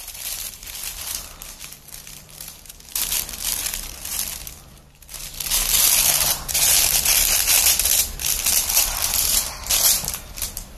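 Crinkle paper inside the fabric pages of a soft cloth baby book crackling as hands squeeze and rub the pages, in an irregular run of crackles that grows loudest a little past the middle.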